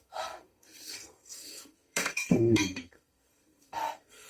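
A metal fork clinking and scraping against ceramic plates in a few short separate strokes, with a brief vocal sound from the eater about two and a half seconds in.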